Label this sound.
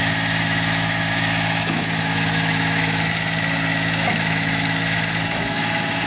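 diesel engine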